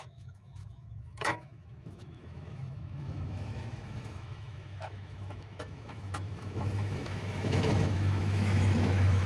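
Hand-work noises on a cut-off saw: scattered metal clicks from a screwdriver and the saw's arbor and guard, with one sharp metallic clink about a second in. A steady low hum runs underneath, and a louder scraping, rattling handling noise builds near the end as the guard is moved.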